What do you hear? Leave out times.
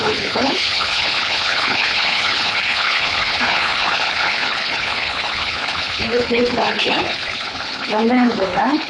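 Hot oil sizzling steadily in a kadai as dried red chillies, green chillies, curry leaves and coriander leaves fry for a tempering, stirred with a perforated metal ladle.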